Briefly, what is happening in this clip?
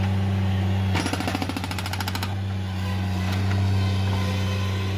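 Hydraulic breaker on a Bobcat MT85 mini track loader hammering concrete driveway slab, on and off in several long bursts, over the steady drone of the loader's diesel engine.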